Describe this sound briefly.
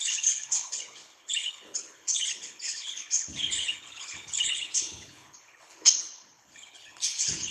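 Budgerigars chattering.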